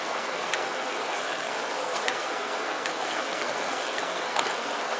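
Pot of corn and stock cooking on a single-burner camp stove: a steady hiss with faint, scattered pops.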